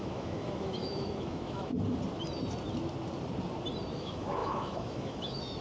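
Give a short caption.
Hushed open-air ambience of a large, still crowd.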